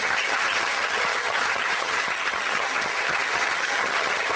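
Audience applauding: many hands clapping in a dense, steady patter that breaks out at once.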